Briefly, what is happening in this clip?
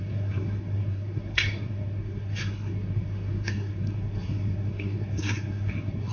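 Someone eating instant noodles with wooden chopsticks: scattered clicks and taps of the chopsticks against the bowl, with chewing, over a steady low hum.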